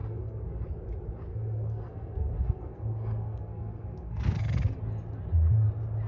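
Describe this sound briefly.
Horse working in a sand dressage arena: hoofbeats come through as soft, uneven low thuds.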